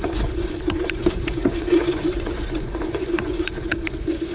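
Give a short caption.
Cyclocross bike riding along a dirt forest trail: continuous rumble of tyres and the ride, with a steady hum and scattered clicks and rattles from the bike.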